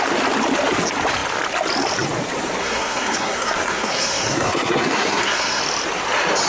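River water splashing and churning as a hippopotamus surges through the shallows, swelling and easing several times.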